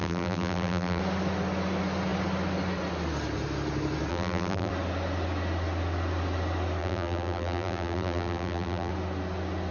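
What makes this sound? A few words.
excavator engine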